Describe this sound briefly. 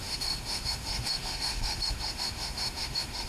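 Concrete retaining-wall block being scraped with a piece of another concrete block in quick back-and-forth strokes, grinding off material to make the surface flat.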